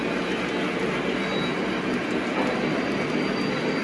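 Model train running along the layout track, a steady rolling rumble with no break.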